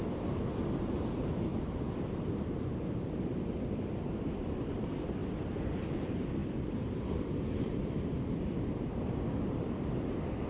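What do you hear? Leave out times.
Surf breaking and washing up a sandy beach, with wind rumbling on the microphone.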